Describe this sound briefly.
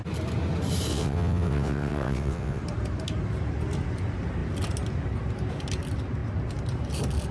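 Steady low rumble of parking-lot ambience with distant traffic, with scattered light clicks and knocks from a BMX bike being handled and assembled.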